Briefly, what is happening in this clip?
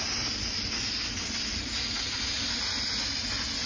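Aerosol can of polyurethane sealant spraying.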